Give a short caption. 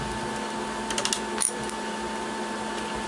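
Steady background hum.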